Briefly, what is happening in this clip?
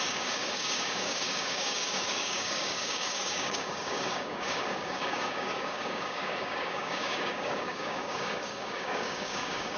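MagneGas2 torch flame hissing steadily as it plays on a piece of tungsten.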